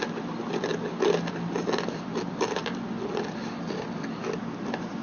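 A person chewing a mouthful of Takis rolled tortilla chips: small, irregular crunches that thin out near the end.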